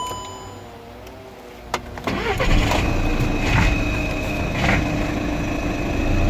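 Skoda Octavia 1.6 TDI (CAYC) four-cylinder diesel engine, heard from inside the cabin, cranking and catching about two and a half seconds in on a cold start, then settling into a steady idle. Before it come a click with a short ringing tone and a second click.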